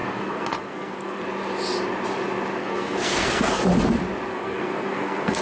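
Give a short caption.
Cardboard box and its packing inserts being handled and lifted out: scattered knocks, scrapes and rustles.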